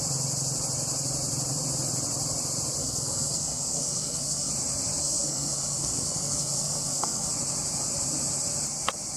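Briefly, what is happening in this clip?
Steady high-pitched insect chorus.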